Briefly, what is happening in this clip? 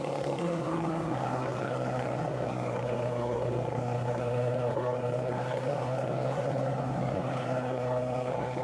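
A four-wheeler's engine runs rough as it churns through mud.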